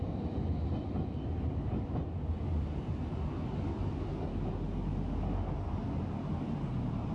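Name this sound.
streetcar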